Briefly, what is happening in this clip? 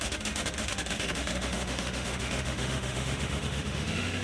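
A classic 1956 Chevrolet sedan driving past in traffic.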